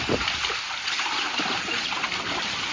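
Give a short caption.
Water splashing in a plastic kiddie pool: a steady rush of water broken by several irregular heavier splashes.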